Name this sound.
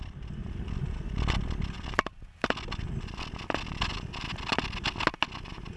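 wind noise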